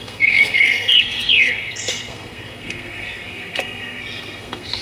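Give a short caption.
Songbirds singing.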